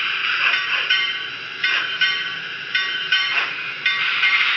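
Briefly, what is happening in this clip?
Soundtraxx Tsunami sound decoder in a Mantua 2-6-6-2T logging locomotive model, playing steam-engine running sounds through its small speaker: a run of uneven exhaust chuffs and hiss. The sound is thin and tinny, with little bass.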